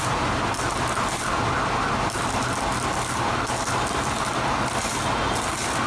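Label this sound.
siren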